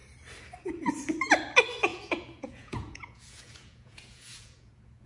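A man laughing briefly, followed by a few soft breaths.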